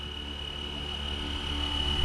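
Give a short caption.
FlyWing FW450 V3 electric RC helicopter hovering just above the ground: a steady high whine over a low drone.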